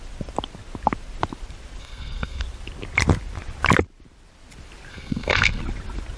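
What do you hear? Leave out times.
Underwater noise heard through a GoPro's waterproof housing.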